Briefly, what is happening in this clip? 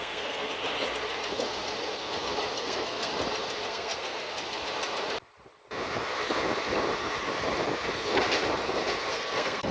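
Passenger train running at speed, heard at an open coach doorway: wheels clattering over rail joints under a steady rush of running noise.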